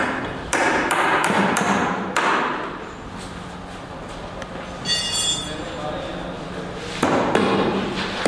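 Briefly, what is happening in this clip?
Hammer blows on timber formwork as battens are nailed at the base of a plywood column box.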